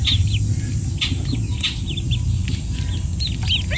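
A brood of Welsh Harlequin ducklings with a White Chinese gosling peeping: short, high, arched peeps, several each second, with a few sharp clicks among them.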